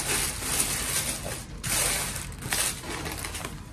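Tissue paper and plastic packaging rustling and crinkling in irregular bursts as a box is unwrapped by hand.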